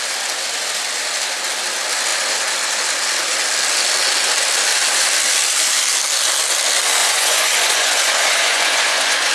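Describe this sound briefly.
Electric model trains running on track, a steady whirring rattle of motors and wheels on the rails.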